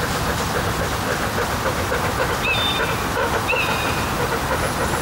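A dog panting in a steady rhythm, about three breaths a second.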